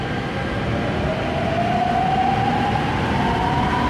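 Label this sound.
subway train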